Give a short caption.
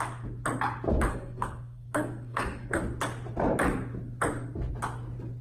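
Table tennis rally.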